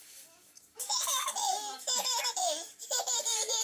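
A toddler laughing in a run of short, high-pitched bursts, starting about a second in.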